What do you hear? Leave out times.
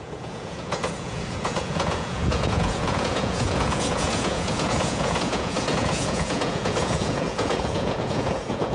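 Five-car Anpanman-liveried Shiokaze limited express passing close by, its wheels clattering over the rail joints.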